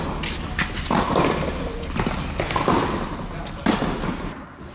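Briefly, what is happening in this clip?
Tennis rally.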